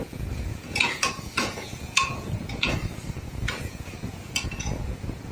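Metal ladle clinking and scraping against the inside of an aluminium pressure cooker while paneer gravy is stirred: about seven irregular sharp knocks, some with a brief ring, over a low rumble.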